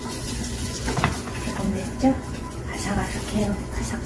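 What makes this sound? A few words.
frying food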